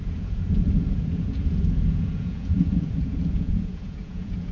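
Thunder rumbling deeply, swelling within the first second and rolling on for several seconds before easing near the end.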